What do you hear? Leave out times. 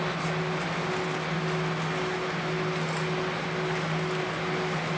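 Airbus A320 cabin noise while the airliner rolls along the runway after touchdown: a steady engine and rolling rumble heard from inside the cabin, with two steady low hums running under it.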